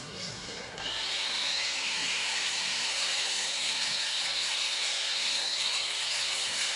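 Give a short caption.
Angle grinder with a flap disc grinding steel plate, with a shower of sparks.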